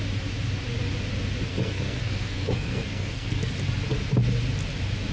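Steady low hum and hiss of background noise, with a few soft knocks and one sharp thump about three-quarters of the way through.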